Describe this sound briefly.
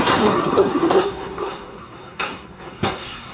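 Metal clicks and clinks of a hand wrench and ratchet tightening the oil pickup bolts on a Toyota 5VZ-FE V6.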